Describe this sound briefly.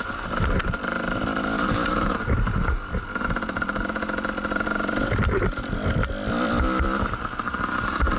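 Kawasaki KDX two-stroke dirt bike running under way on a trail, the engine revving up and falling back several times as the rider works the throttle, with occasional knocks and rattles from the bumpy ground.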